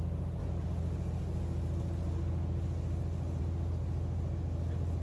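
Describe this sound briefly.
A boat's engine running steadily at cruising speed: a constant low drone with an even hum, heard from on board.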